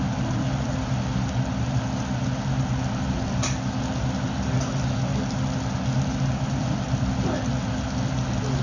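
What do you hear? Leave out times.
Food frying in a pan, a steady sizzle over a constant low hum.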